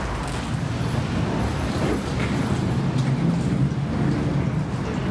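Road traffic at the terminal curb: a steady low rumble of vehicle engines, heavier in the middle.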